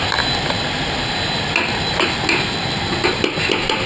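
Scattered sharp knocks and clicks, about a dozen, mostly in the second half: hands, feet and the camera bumping the rungs, handles and metal structure while climbing up through the hatch.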